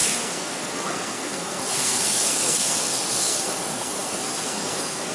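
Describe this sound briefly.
SOCO SB 80 all-electric CNC tube bending machine running through a bend cycle, with several bursts of loud hissing.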